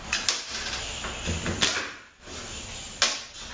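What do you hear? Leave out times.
Irregular clinks, knocks and scrapes of metal tools and parts as the oil pump of a Chrysler 604 automatic transaxle is taken apart.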